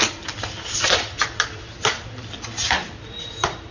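Tarot cards being handled: a few faint, irregular snaps and flicks of card stock.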